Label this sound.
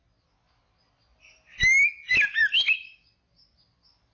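bird call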